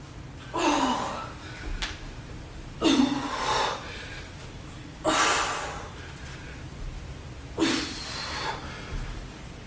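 A woman's hard, sudden exhalations, one about every two seconds, breathing out with the effort of each T-stand push-up.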